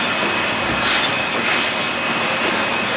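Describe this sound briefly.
Bottled-water filling and capping line running.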